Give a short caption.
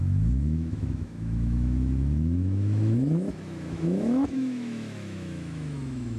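Audi B5 RS4's 2.7-litre twin-turbo V6 heard at the tailpipes of a Milltek exhaust with 3" decat downpipes.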